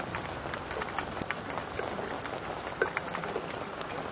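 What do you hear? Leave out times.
Shower of rain pattering steadily on a wet exposed-aggregate driveway, with many sharp ticks from single strikes scattered through it.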